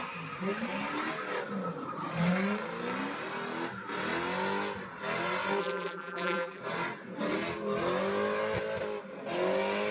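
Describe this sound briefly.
Ford Mustangs doing donuts: the engine revs up and down in waves while the tyres squeal and skid on the pavement.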